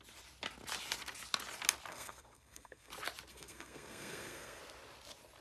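Paper pages of a spiral-bound book being handled and turned: a run of crinkles and sharp flicks, then a softer sliding rustle near the end.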